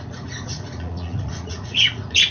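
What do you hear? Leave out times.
Pet budgerigars chattering with short high chirps.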